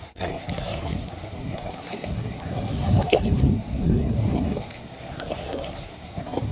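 Water sloshing against a plastic sit-on-top kayak's hull, with wind on the microphone, rising and falling in a few low swells and a few light knocks.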